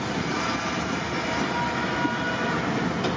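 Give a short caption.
Steady low rumble of a harbour tug's diesel engines running close by, with an even rushing noise over it.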